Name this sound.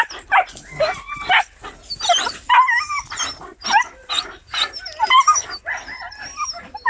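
dog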